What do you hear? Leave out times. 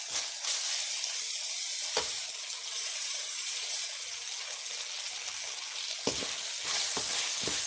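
Chopped onions, curry leaves and green chillies with ginger-garlic paste sizzling in oil in a metal pan while a metal spatula stirs and scrapes them, sautéing the onions soft. The scraping strokes come in runs.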